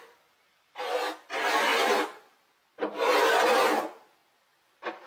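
Wide brush dragging thick acrylic paint across a wooden panel: a series of scraping strokes, each lasting about half a second to a second, with short pauses between them.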